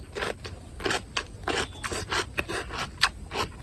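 A person chewing a mouthful of crisp raw cucumber, with faint, irregular crunches several times a second.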